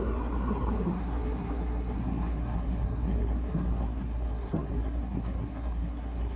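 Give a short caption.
Tokyu 8500 series subway train with Hitachi traction motors, heard from on board.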